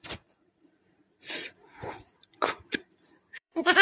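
A few short, scattered noises of a person moving on a bed, the loudest a sharp hiss about one and a half seconds in. A voice starts, laughing, near the end.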